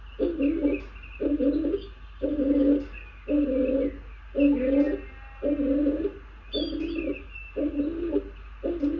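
Stock dove calling over and over: a steady run of low, two-part coos, a little more than one a second. A persistent bird, presumably a male, still advertising the nest box as a nest site.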